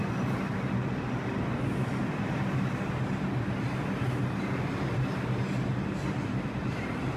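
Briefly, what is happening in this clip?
New York City Subway R142 train pulling out of the station, its cars rolling past close by with a loud, steady rumble of wheels and motors on the rails.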